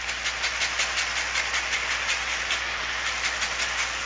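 Lemon rind being grated over a pan of frying minced chicken filling: quick rasping strokes, about five a second, over a steady sizzle. Two light knocks near the end.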